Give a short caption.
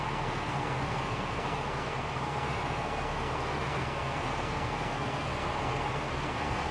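Diesel railcar engines running.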